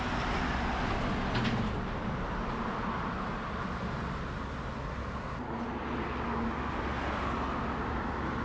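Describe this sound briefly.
Highway traffic passing close by: diesel semi-trucks and cars going past with continuous engine and tyre noise.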